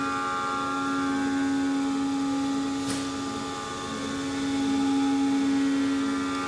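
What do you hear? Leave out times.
Rottler 5-axis CNC machining center porting a GM LS cathedral-port cylinder head: a steady, high machine hum with several higher steady tones.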